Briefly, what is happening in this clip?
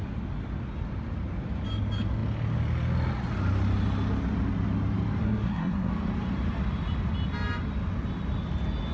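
Heavy mixed road traffic: motorcycles, scooters, cars and auto-rickshaws running past in a steady engine rumble, with several short horn honks.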